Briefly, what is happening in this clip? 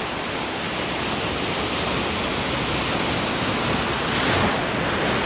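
Ocean surf washing over shallow rocks: a steady, even rush of breaking and receding water with wind on the microphone.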